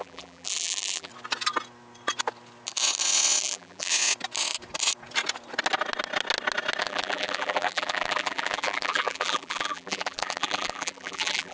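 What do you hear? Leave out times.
Wire-feed (MIG) welder arc crackling and sizzling on steel, in bursts that stop and start.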